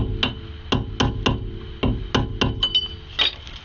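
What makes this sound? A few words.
hammer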